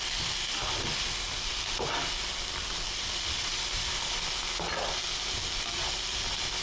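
Green beans, carrots and tomato sizzling as they are stir-fried in a nonstick frying pan, with the scrape and knock of a slotted spatula turning them every second or so.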